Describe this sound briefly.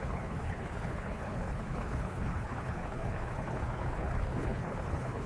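ATR 42 turboprop's engines running at ground idle: a steady drone with a faint even whine on top.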